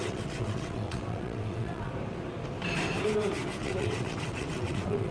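Raw potato being grated by hand on a plastic hand grater: a continuous scraping of repeated back-and-forth strokes.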